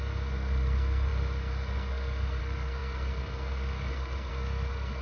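RenaultSport Twingo 133's 1.6-litre 16-valve four-cylinder engine idling steadily, heard from the open engine bay. It has just dropped from its warm-up fast idle to normal idle, running on new spark plugs and coils fitted to cure a misfire.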